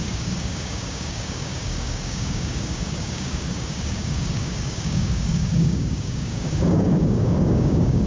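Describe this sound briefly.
Thunder rumbling over steady heavy rain.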